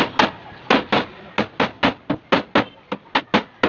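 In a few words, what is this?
mallet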